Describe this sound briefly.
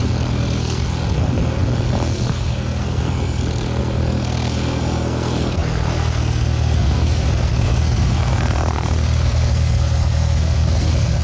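Piston engines of light single-engine propeller planes running steadily.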